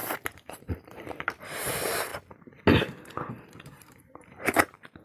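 Close-up mouth sounds of a person eating meat off the bone by hand: wet chewing and smacking in quick irregular clicks, with sharper, louder strokes about two and a half and four and a half seconds in.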